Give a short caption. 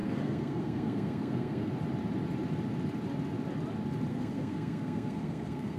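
Jet airliner's takeoff roll heard from inside the cabin: a loud, steady roar of the engines at takeoff thrust together with the rumble of the wheels on the runway.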